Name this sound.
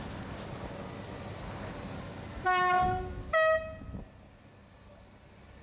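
train horn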